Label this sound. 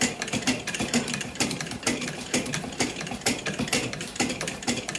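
bat rolling machine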